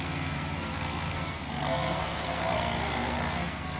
Gießen, Landesgartenschau, Deutschland - Evening lawnmowers
As the evening approaches, lawnmowers start circling the area near our studio. Heavy engines, the men wearing sound proof earphones. This and the songs of the nightinggale are the most prominent sounds around this time of the day. Recorded with a zoomH4N